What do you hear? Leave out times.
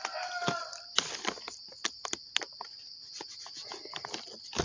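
Carrots being pulled by hand from a soil-filled plastic grow bag: irregular crackling and snapping of the feathery tops, roots and soil, in many small clicks.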